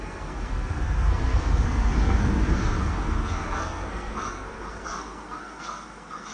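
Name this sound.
rumble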